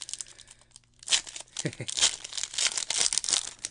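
Foil wrapper of a football trading-card pack being torn open and crinkled by hand: a dense run of crackling crinkles starting about a second in and dying down near the end.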